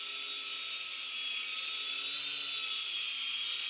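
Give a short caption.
JJRC SY003B Captor coaxial micro RC helicopter in flight: the high whine of its small electric motors and the whir of its twin rotors, the pitch wavering as the throttle changes.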